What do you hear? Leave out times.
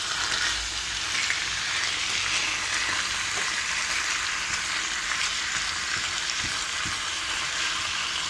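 Chicken livers and sliced onion sizzling steadily in a non-stick frying pan on high heat, stirred with a spatula that gives a few soft knocks against the pan.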